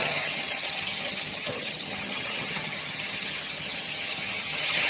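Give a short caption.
A fish fillet sizzling steadily as it pan-fries.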